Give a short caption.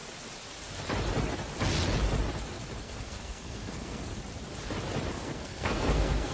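Thunderstorm ambience.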